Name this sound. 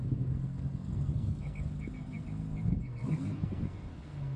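rotary engine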